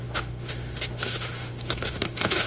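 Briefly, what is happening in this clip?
Scissors cutting through cardstock: a run of faint, irregular snips.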